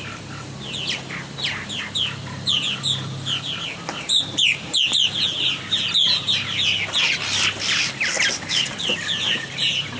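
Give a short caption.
A flock of purple martins calling in flight.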